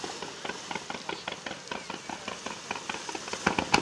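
Fireworks crackling in a dense run of small, quick pops, with a few louder bangs near the end.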